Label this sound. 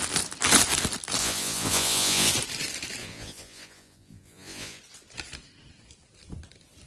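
plastic bag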